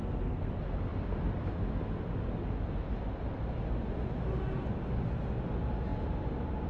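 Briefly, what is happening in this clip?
City street traffic: a steady low rumble of passing cars.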